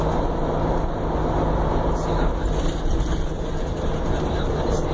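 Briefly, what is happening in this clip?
Inside a Prevost coach bus on the move: the diesel engine drones steadily under a constant rush of road and tyre noise.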